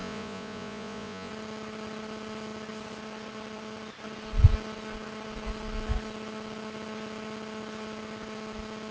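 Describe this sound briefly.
Steady electrical hum, several pitched tones at once, on an open conference-call audio line just after the participants' microphones are unmuted.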